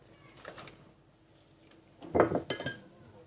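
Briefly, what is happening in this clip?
Hands handling food in a parchment-lined glass baking dish as tomato slices are pressed into whole sea bass. Scattered light clinks and paper crinkles come in small clusters with quiet gaps between them.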